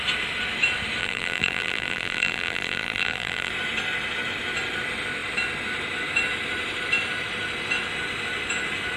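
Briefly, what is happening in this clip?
Model passenger train running along the layout track.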